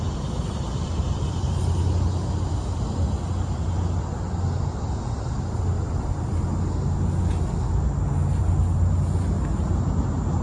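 Dump truck's Cummins ISB diesel engine idling with a steady low hum, and insects chirring at a steady high pitch.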